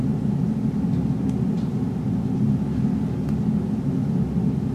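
Steady low background hum, even in level, with a few faint light ticks from fingers handling paper stickers on a planner page.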